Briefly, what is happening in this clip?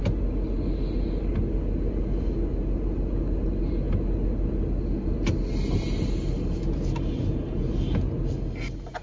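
2010 Dodge Grand Caravan minivan idling, heard as a steady low rumble inside the cabin with a few faint clicks.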